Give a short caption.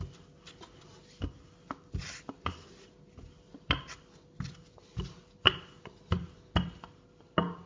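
Wooden rolling pin rolling out tart dough on a granite countertop.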